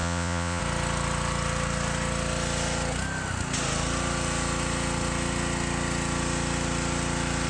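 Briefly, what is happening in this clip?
Small Honda engine on a gas pressure washer running steadily.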